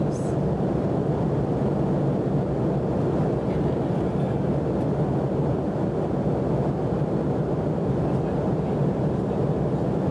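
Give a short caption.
Steady airplane cabin noise in flight, an even hum of engines and airflow, with a few faint clicks scattered through it.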